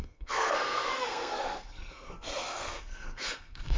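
A person blowing hard across an electric stovetop to clean it: one long blast of breath, then several shorter ones, with low thumps at the start and near the end.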